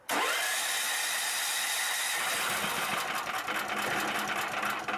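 Yamakoyo SH7000DXE generator's 13 hp engine cranking on its starter for about five seconds while running on natural gas, then cutting off without catching. Starting this engine on natural gas is tough.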